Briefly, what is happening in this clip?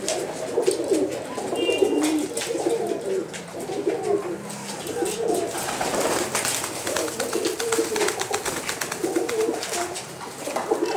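Domestic pigeons cooing in a loft, with low warbling coos overlapping one after another.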